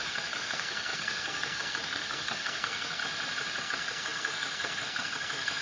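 Apolo 300-bar high-pressure air compressor running steadily under load, its pump pulsing at a fast even rate as it builds pressure to fill an air rifle to 300 bar.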